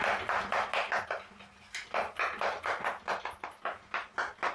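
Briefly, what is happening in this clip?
Chalk writing on a blackboard.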